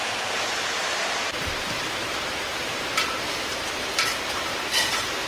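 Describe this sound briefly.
Pot of water boiling on a portable butane gas stove: a steady hiss and bubbling that slowly grows louder as the boil builds.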